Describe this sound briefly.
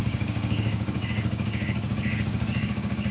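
Auto-rickshaw engine running steadily while riding, heard from on board, with road noise.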